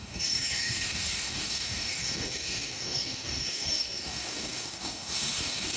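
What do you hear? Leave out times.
Container wagons of a freight train rolling past at speed, steel wheels running on the rails with a steady rumble, a high hiss and a thin high squeal at times.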